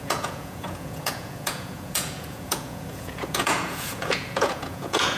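Plastic interior kick panel trim being handled and pushed into place: a dozen or so light, irregular clicks and taps, more of them in the last couple of seconds.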